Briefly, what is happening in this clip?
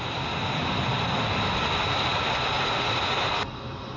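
F-22 Raptor's twin Pratt & Whitney F119 jet engines running on the ground.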